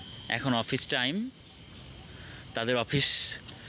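Steady high-pitched chorus of insects such as crickets, fading out about a second in.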